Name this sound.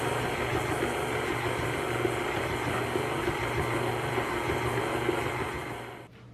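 stand mixer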